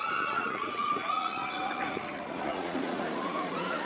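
The Jurassic World VelociCoaster's train rushing along its steel track with a steady rumble. Its riders scream over the top, in long wavering cries.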